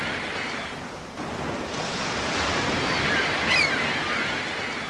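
Sea waves washing on a shore in a steady, swelling wash, with a few short high gliding cries near four seconds in, fading out toward the end.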